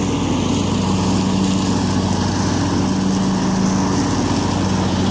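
Mower engine running steadily at a constant speed, with an even low hum throughout.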